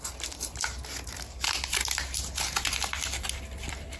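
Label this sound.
plastic wrapper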